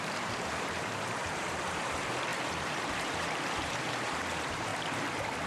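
River rapids rushing over and between rocks: a loud, steady rush of white water.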